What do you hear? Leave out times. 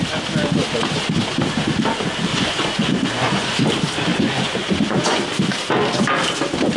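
Many voices talking over one another, with scattered sharp clacks and knocks throughout.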